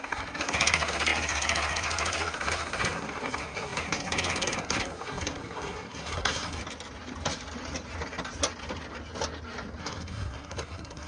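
Sonalika DI 745 III tractor's three-cylinder diesel engine running steadily just after starting, as the tractor pulls a loaded trolley away. A low engine hum, with scattered clicks and rattles on top.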